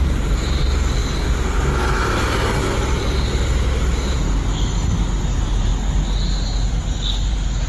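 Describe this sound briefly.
Land Rover Defender 110 idling with a steady low hum.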